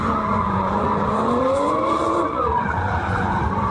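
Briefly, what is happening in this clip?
Toyota GR Supra drifting: the engine revs rise and fall again and again as the throttle is worked, over a continuous squeal of the sliding tyres.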